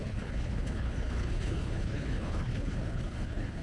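Steady low rumble of street traffic, with voices in the background.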